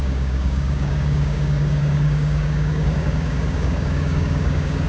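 Full-size Ford Econoline van's engine running steadily while driving, heard from inside the cab with road noise. The low engine note steps up in pitch near the end.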